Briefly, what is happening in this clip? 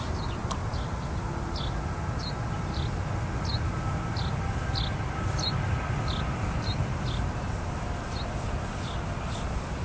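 Steady low rumble of the Airbus A220-100's Pratt & Whitney PW1500G geared turbofans as the jet rolls out and taxis after landing.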